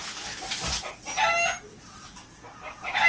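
Chickens clucking: three short, faint calls, one at the start, one about one and a half seconds in and one near the end.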